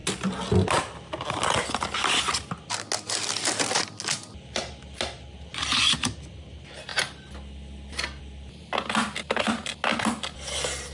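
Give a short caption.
Kitchen cleaning and handling sounds: a string of sharp clicks, knocks and clinks of glassware and dishes being set down and handled.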